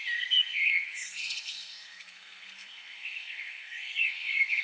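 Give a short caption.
Many birds chirping and calling together.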